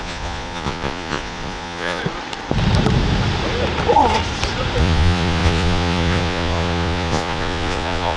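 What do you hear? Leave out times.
Outdoor football training: scattered shouts and calls from players, occasional sharp thuds of balls being kicked, and a steady hiss.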